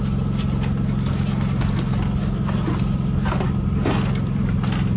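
A few scattered knocks, like footsteps and boots on a wooden deck, over a steady low hum.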